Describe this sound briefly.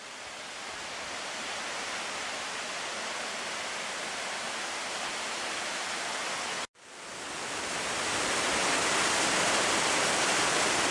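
Steady rushing of a three-tiered mountain waterfall, water pouring and splashing over rock.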